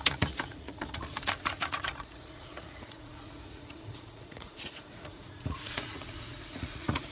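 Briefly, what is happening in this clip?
Hands working the plastic screw-on lid and housing of an Adey MagnaClean Professional central heating filter: irregular clicks, knocks and rubbing as the lid is refitted.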